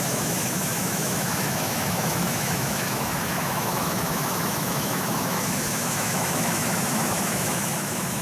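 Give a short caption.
Industrial french-fry washing machine running: a steady rush of churning, spraying water mixed with the hum of the machine as cut potato strips are washed.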